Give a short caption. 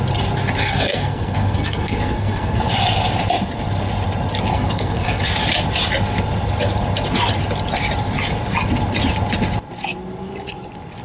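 Dog mouthing a ball.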